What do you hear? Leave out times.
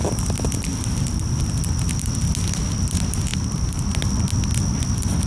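Small open fire of leaves and green plant matter burning in a stone fire pit, crackling with irregular sharp snaps and pops.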